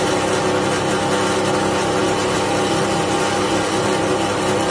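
Scheppach DP19 Vario bench drill press running without load, its motor and spindle turning steadily at about 620 rpm with an even hum.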